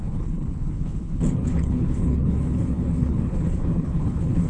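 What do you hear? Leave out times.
Car driving, heard from inside.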